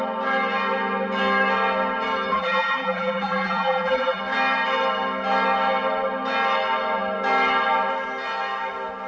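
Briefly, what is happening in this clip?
Church tower bells pealing, several bells striking over one another with a steady, dense ringing.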